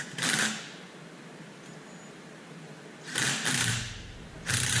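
Tool working the accessory belt tensioner adjuster on an OM617 diesel engine as the belt is tightened: four short bursts, the middle two close together.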